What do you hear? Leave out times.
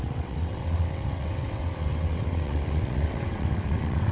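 ATV engines running and revving on a dirt trail.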